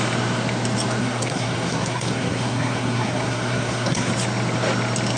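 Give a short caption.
Near-quiet room tone with a steady low hum, broken by a few faint clicks and soft rustles from handling a rebuildable dripping atomizer while cotton wick is pulled through its coils.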